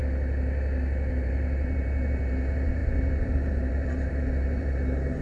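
Fire truck's aerial ladder apparatus running steadily as the ladder rotates: a constant low rumble with an even mechanical hum, from the truck's engine driving the hydraulics.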